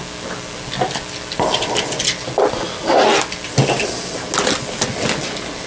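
Handling noise from a box being moved about on a table: irregular rustles, scrapes and light taps, loudest about three seconds in.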